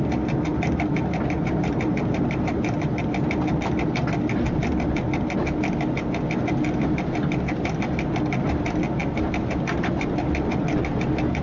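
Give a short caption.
Diesel engine of a local train running steadily, heard from inside the driver's cab, with an even rattle of the train on the track.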